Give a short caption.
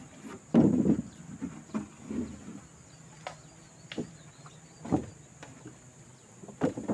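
Wood being chopped with a blade: two short groups of strikes.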